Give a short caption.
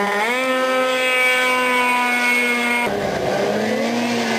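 Snowmobile engines running hard, their pitch climbing steeply as a sled accelerates and dipping and rising again as sleds pass.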